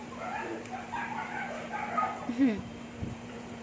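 Dog whining and yipping in a string of short high calls, ending in a brief falling whine.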